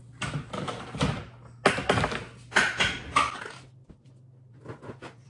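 Kitchen clatter: a quick run of knocks and taps, loudest about two and three seconds in, over a steady low hum.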